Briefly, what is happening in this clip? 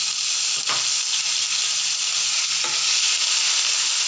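Mutton pieces sizzling steadily in hot oil with onions and ginger paste in a non-stick pan as they are stirred. A few sharp clicks of the spoon against the pan come through.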